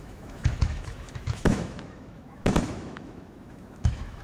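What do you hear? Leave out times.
Aerial fireworks shells bursting.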